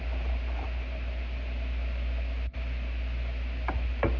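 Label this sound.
fork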